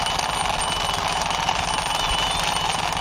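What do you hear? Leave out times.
Plastic push-along toy helicopter rolled by hand along a concrete ledge, its wheels and rotor gearing giving a steady, fast rattling whirr.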